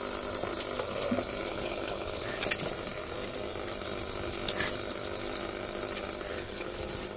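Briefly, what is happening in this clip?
Pet drinking fountain's water trickling steadily, with a ferret splashing in it.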